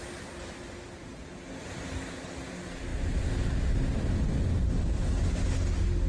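Hurricane wind rushing steadily. From about two and a half seconds in, heavy gusts buffet the phone's microphone with a loud low rumble.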